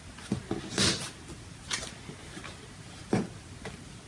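A few light snaps and taps of oracle cards being handled and laid down on a tabletop, the sharpest about a second in and another a little after three seconds.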